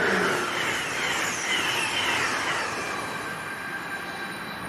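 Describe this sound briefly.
An Amtrak Keystone Service train, led by an ACS-64 electric locomotive, passes through the station at speed.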